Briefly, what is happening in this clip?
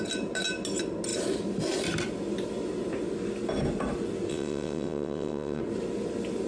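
Kitchen utensils clinking and knocking against pots and dishes in a string of sharp, irregular taps, over a steady hum.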